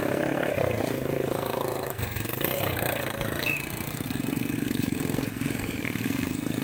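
Small motorcycle engine running while the bike rides along, its engine note shifting in pitch a few times.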